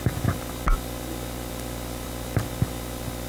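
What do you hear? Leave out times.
Handling noise from a handheld microphone being lowered and set down on a wooden lectern.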